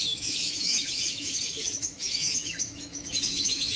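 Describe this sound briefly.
A cage of Java sparrows chirping continuously in dense, high twittering, with wing flaps as the birds hop and flutter about. A faint steady low hum runs underneath.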